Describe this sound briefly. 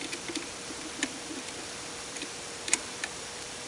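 Irregular small clicks and taps of a screwdriver and fingers working the screw terminals and wires of a sawmill's electrical drum switch inside a metal control box.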